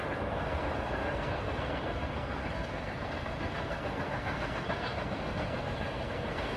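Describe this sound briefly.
Freight cars of a CSX manifest train rolling past: a loud, steady noise of steel wheels running on the rails.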